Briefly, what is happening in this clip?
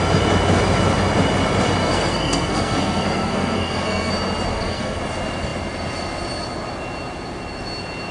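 Irish Rail 071 Class locomotive's twelve-cylinder EMD diesel engine passing at speed.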